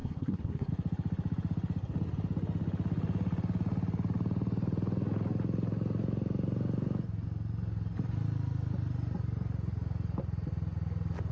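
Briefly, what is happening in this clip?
Royal Enfield Classic 350's single-cylinder engine running under way through an aftermarket exhaust, a deep bassy thumping note that rises and falls with the throttle.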